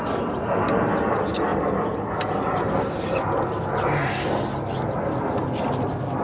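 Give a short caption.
Hand ratchet wrench clicking in about six quick strokes with short pauses between them, running in a mounting bolt on a Bobcat S250 skid-steer actuator.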